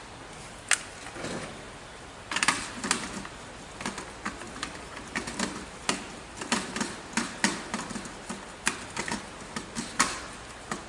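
Plastic smoke detector head being pressed onto its mounting base and twisted to lock in place, plastic clicking and scraping on plastic. A single sharp click about half a second in, then a fast, irregular run of clicks from about two and a half seconds in until near the end.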